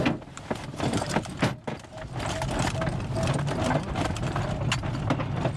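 Glider rolling over a bumpy grass airfield at the start of an aerotow takeoff: repeated knocks and rattles from the airframe and main wheel, with a low rumble that builds from about two seconds in and holds as the glider picks up speed.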